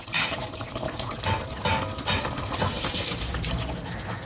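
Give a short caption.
A large pot of lamb and potato curry simmering.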